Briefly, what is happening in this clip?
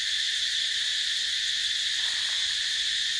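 Dense insect chorus: a steady high-pitched buzz that holds unbroken throughout.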